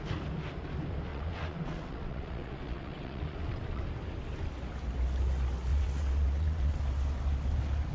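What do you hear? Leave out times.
Shallow river water rushing over rocks in a steady wash.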